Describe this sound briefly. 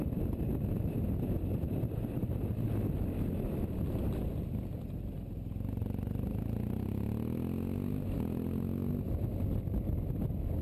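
BMW R1200GS boxer-twin engine running steadily under way, over the rumble of the tyres on a cobblestone road.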